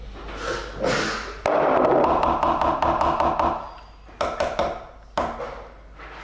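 Spatula knocking cake batter off against a plastic mixing bowl and a metal springform pan: a quick run of about a dozen ringing taps over two seconds, then a few more single taps.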